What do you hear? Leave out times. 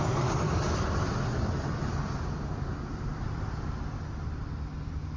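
An airliner flying overhead.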